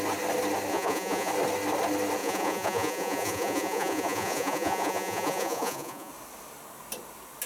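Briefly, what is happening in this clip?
Hoover WDYNS654D washer dryer turning its drum during the first rinse of a cotton cycle: a steady motor hum with the rustle of tumbling wet laundry.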